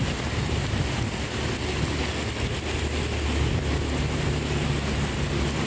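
Heavy downpour of rain on the lake surface: a loud, steady hiss. A low steady hum comes in about halfway through.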